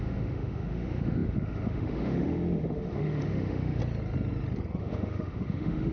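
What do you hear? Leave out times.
Honda CRF300L dirt bike's single-cylinder four-stroke engine running, its speed rising and falling.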